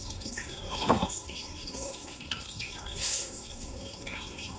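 Chopsticks stirring a thick ketchup, garlic and vinegar sauce in a stainless steel pot on the stove: scattered taps and scrapes against the pot over the wet sound of the sauce.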